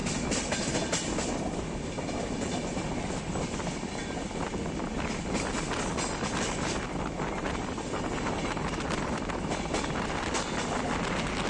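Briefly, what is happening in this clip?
Freight train of covered goods wagons rolling past: a steady, loud rumble with wheels clacking over rail joints.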